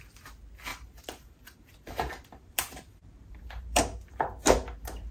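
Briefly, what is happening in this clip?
Slime being mixed: irregular sticky clicks, pops and squelches that come in clusters with short pauses between them.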